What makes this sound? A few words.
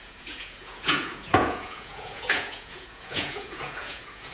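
water tap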